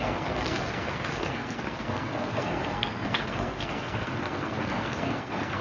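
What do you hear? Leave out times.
Steady rain falling, an even hiss of drops, with a few short bird calls.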